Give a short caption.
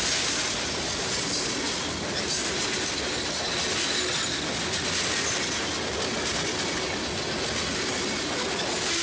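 Freight train of covered hopper cars rolling past close by: a steady, loud rush of steel wheels on rail with the clickety-clack of wheels over rail joints.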